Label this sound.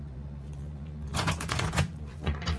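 playing cards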